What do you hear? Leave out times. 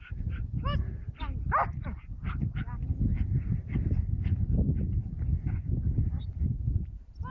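Young Belgian Malinois bitch giving a few short, high-pitched whines while heeling close beside her handler, over a steady low rumble.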